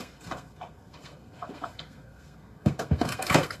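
Light handling rustle of paper and cellophane, then a quick run of sharp plastic knocks about three seconds in as clear cutting plates are set onto the platform of a manual die-cutting machine.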